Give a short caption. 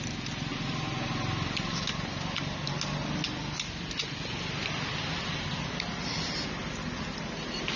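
Close-up chewing of crisp raw cucumber.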